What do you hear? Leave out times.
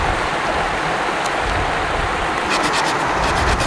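A creek's steady rush of flowing water, with a knife scraping and shaving the bark of a green willow stick close by.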